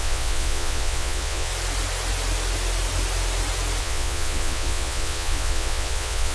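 Loud, steady hiss like static, with a low hum underneath and no change.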